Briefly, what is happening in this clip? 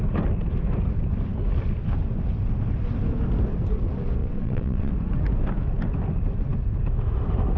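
Steady wind noise on the microphone, with many small knocks and rattles scattered through it.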